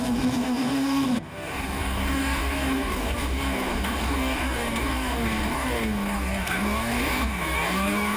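Peugeot 207 S2000 rally car's engine running hard at high revs, heard from onboard. The sound cuts off abruptly about one and a half seconds in, then resumes, and near the end the revs drop and climb back twice.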